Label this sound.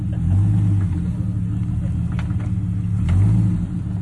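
vehicle engine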